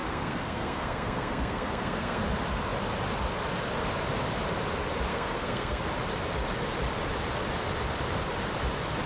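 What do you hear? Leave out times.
Mountain river water rushing steadily over rocks, a loud, even wash of noise.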